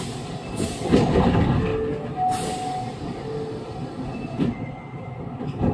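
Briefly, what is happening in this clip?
Onboard running sound of an Osaka Metro 66 series electric commuter train: a steady rumble of the moving car.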